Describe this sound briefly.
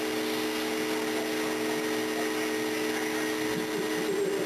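Vacuum cleaner running steadily with its hose and nozzle held in the air, a constant, unchanging motor hum.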